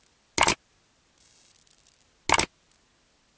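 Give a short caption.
Computer mouse clicks, each a quick press-and-release pair, a few times in near quiet.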